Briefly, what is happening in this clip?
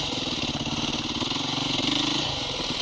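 Off-road motorcycle engine running under the rider, its pitch rising and falling as the throttle opens and closes, over steady wind and engine hiss.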